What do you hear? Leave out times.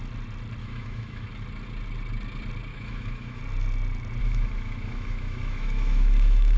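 Semi truck engine running as it tows a grain hopper trailer, heard from a camera mounted on the truck's side.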